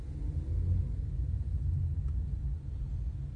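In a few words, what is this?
car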